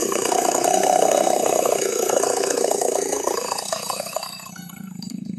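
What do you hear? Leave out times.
Large two-stroke chainsaw, an assembled copy of the Stihl 070, running at full throttle as it rips lengthwise through a log.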